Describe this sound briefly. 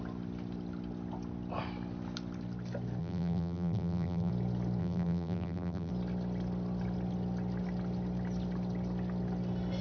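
Water pouring and trickling into a plastic tub over a steady low hum.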